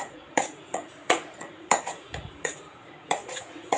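A metal spoon knocking and scraping against a stainless steel bowl while stirring a dry flour-and-spice mix, with about eight sharp clinks at an uneven pace.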